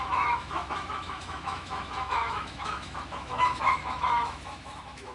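Chickens clucking: a run of short, irregular calls, loudest about three and a half seconds in, then tailing off near the end.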